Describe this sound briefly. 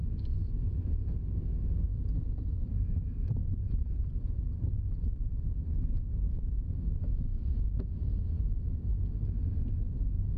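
Steady low rumble of a car's engine and tyres on the road, heard from inside the cabin.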